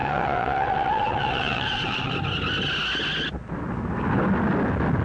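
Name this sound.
tire squeal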